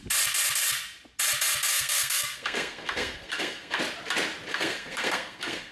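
Loud hissing in bursts: two long blasts of about a second each, then a quicker run of short ones.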